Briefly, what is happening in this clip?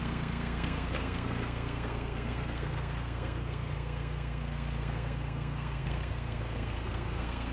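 Two-stage gas snowblower's engine running steadily.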